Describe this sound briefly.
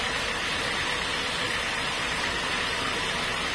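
Band sawmill running steadily as it saws a large mahogany log into planks: an even, unbroken machine noise with a few constant tones.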